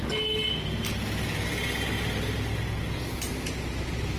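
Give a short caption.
Crankshaft grinding machine running with a steady low hum.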